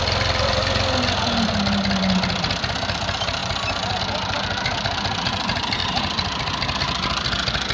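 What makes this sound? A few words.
tractor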